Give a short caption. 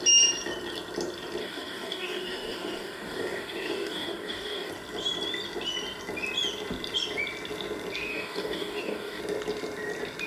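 Hot water poured over ground coffee in a pour-over filter cone, the coffee trickling and dripping into the mug below, with a faint tone that slowly rises as the mug fills.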